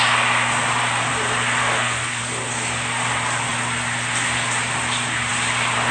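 Shower spray running steadily, water splashing onto a person standing under it in a tiled shower, with a steady low hum beneath.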